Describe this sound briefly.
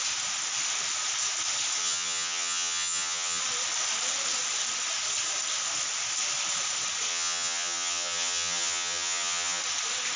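Steady rain falling on a wet paved road, an even hiss of drops that holds at one level throughout.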